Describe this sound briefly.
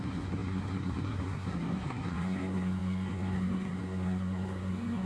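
Kubota DC-70 Plus combine harvester's diesel engine running steadily under working load while it cuts rice, a steady low drone.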